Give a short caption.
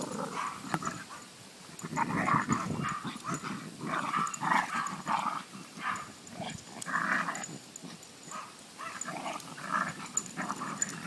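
Small Chihuahuas growling and yipping in short, irregular bursts as they play-fight on the grass.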